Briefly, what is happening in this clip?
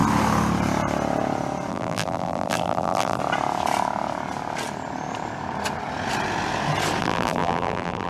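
A motor vehicle passes on the road.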